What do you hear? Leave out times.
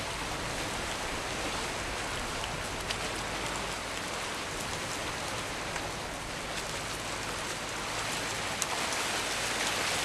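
Breaking surf and churning wake washing, swelling louder several times, with wind on the microphone. Under it is a low, steady rumble from the motor yacht's engines.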